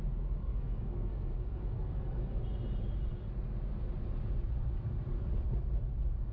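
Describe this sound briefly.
Car driving in steady road traffic: a constant low rumble of engine and tyre noise.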